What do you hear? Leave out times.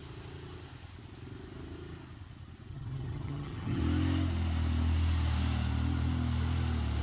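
ATV engines revving up and down in deep mud.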